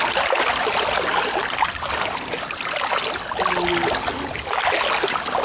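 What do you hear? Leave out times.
Water lapping at the shore, with a few short splashes from small fish swarming the baited spot and breaking the surface as they scramble for the bait.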